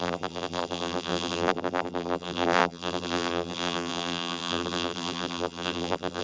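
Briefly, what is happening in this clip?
LNER A3 Pacific 'Flying Scotsman', a three-cylinder steam locomotive, pulling away slowly, heard close up from on board: loud exhaust beats and steam noise, uneven.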